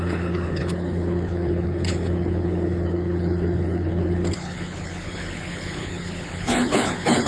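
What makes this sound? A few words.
electric machine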